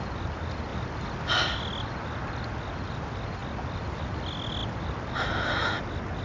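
Crickets chirping faintly and steadily, with three short breathy exhalations: one about a second in and two near the end.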